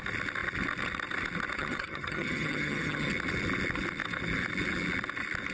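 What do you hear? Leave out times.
Mountain bike descending a dirt forest trail at speed, picked up by a GoPro mounted on the seatpost: a steady rushing noise of tyres on dirt, full of rapid rattles and knocks from the bike jolting over the ground.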